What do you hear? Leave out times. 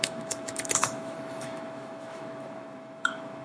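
Typing on a computer keyboard.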